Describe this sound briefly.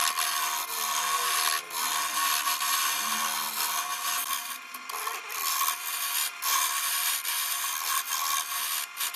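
A chisel cutting a spinning wood blank on a wood lathe: a continuous rasping scrape of shavings coming off.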